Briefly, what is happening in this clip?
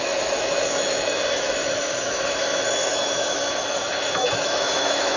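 Cordless handheld mini vacuum switching on and running steadily, a whirring motor whine with rushing air as its crevice nozzle sucks loose threads off a cutting mat.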